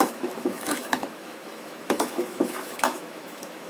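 A ladle stirring thick payasam in a metal pot, knocking and scraping against the pot at irregular intervals.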